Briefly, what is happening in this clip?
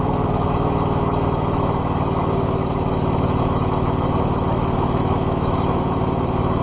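Predator 670cc V-twin engine on a Yerf Dog 3203 go-kart running steadily under way.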